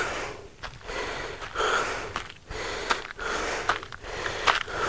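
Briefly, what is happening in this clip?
A man's heavy, quick breathing close to the microphone, panting in a steady rhythm: he is out of breath from the exertion of the trek. A few light clicks sound over it.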